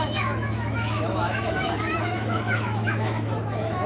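Background chatter of shoppers, including children's voices, over a steady low hum.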